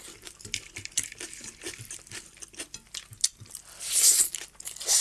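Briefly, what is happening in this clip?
Close-up eating sounds.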